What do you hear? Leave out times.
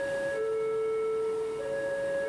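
Steady hum and hiss inside a stationary ART Mark III metro car with its doors open, carrying a faint steady whine from the car's ventilation and onboard equipment.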